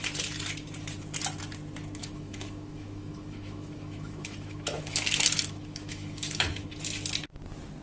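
A whisk stirring thick pudding in a stainless steel saucepan: quick scraping strokes at first, then scattered clicks of the whisk against the pan. There is a short louder bump just before the end.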